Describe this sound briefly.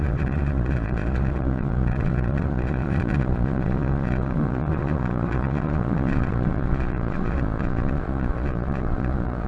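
Car interior engine and road noise picked up by a dash cam's microphone.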